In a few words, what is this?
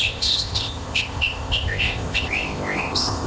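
birds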